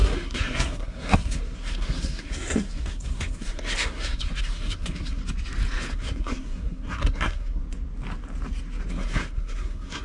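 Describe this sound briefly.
A new leather shift boot being handled and fitted onto its frame by hand: irregular rubbing and creasing of leather with scattered small clicks and taps.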